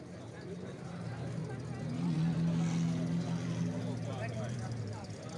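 Mercedes-Benz 300 SL's straight-six engine running steadily at low revs as the car creeps forward at walking pace, louder around the middle as it passes close by, with crowd chatter underneath.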